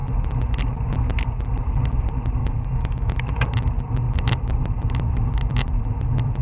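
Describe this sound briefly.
Wind rumbling over a bike-mounted Garmin VIRB action camera's microphone on a road bike at about 20 mph, steady and heavy in the low end. Irregular sharp clicks and rattles are scattered throughout.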